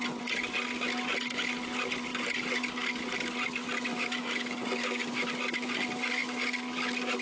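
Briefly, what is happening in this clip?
Small Suzuki outboard motor running at a steady low speed, with water churning in its wake.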